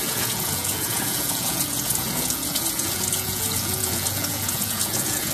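Kitchen tap running steadily into a sink, the water splashing over fish innards being handled in the basin.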